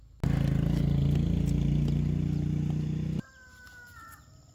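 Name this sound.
motor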